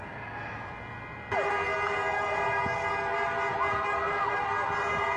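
Street traffic, then about one and a half seconds in, a sudden jump to a vehicle horn held in one long steady blast, with a marching crowd shouting over it.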